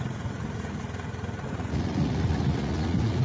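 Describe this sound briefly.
Diesel engine of a Mercedes-Benz light box truck running at low speed as the truck pulls in.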